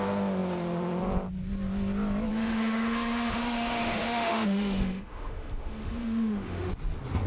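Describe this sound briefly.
Hill-climb competition cars accelerating hard past the roadside, the engine notes rising and dropping sharply at each gear change.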